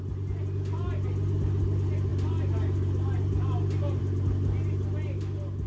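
Nissan Skyline R32 GT-R's RB26DETT twin-turbo straight-six idling steadily, with people's voices over it.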